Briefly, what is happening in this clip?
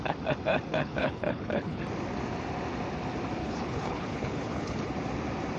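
Shallow sea water washing and lapping at the shore with wind, a steady noisy wash.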